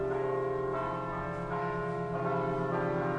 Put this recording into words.
Sunday, The church bells ringing. I listening by my windows.